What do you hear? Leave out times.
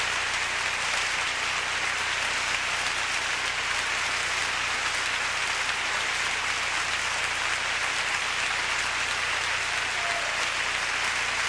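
Theatre audience applauding steadily, a dense, even clapping that keeps up without a break.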